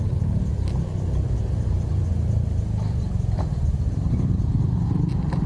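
Motor vehicle engine running close by, a low rumble that grows slightly louder partway through, with a few faint clicks over it.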